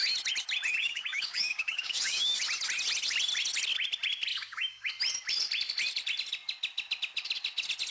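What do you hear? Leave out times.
A bird-luring (pikat) recording of a noisy flock of small birds: a dense, loud chorus of rapid overlapping chirps and calls, made to sound like a commotion of agitated birds that draws others in. It thins out briefly a few times.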